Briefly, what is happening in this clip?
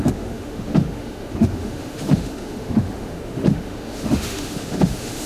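Windshield wipers sweeping across a rain-wet windshield, heard inside the car's cabin.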